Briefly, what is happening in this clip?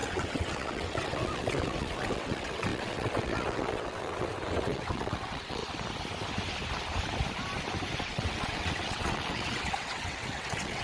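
Shallow sea surf washing and swirling over the sand, with wind rumbling on the microphone.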